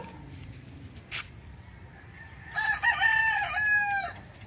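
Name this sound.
rooster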